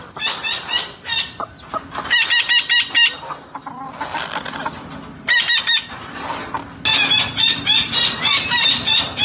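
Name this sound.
parakeet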